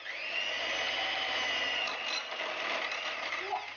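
Electric hand mixer running, its beaters churning butter and sugar in a glass bowl, with a steady motor whine that dips briefly just after the start and then holds. A few sharp clicks come through, and the motor cuts off near the end.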